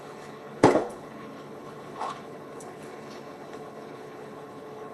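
A mug set down on a table with one sharp knock about a second in, followed by a softer knock of handling it.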